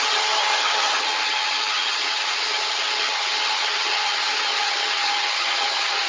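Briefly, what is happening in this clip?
Steady hiss of machinery noise in a factory hall.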